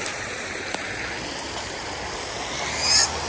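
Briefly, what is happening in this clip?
Stream water flowing, a steady rushing noise.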